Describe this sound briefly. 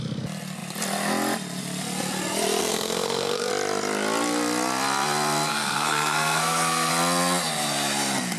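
Small single-cylinder four-stroke pit bike engines revving up and dropping back over and over as the bikes accelerate and slow.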